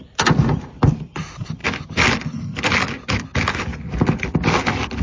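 Hands rummaging through a box of tools and small electrical parts in search of something, making a fast, irregular run of knocks and clatters.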